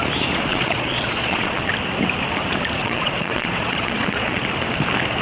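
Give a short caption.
Shallow water running along a narrow ditch: a steady babbling trickle and splash with many small quick rises and falls, and birds calling faintly now and then.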